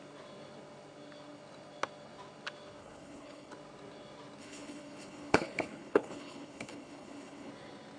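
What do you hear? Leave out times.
Handling noise.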